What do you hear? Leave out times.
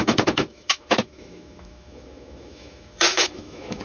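Sharp metal-on-metal taps and clinks, including a quick rattling run of about five, as the steel roll pin is driven out of a Dana 44 differential carrier and comes free.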